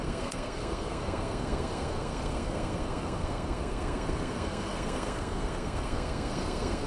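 Choppy sea water washing steadily around a wading angler, with one sharp click about half a second in.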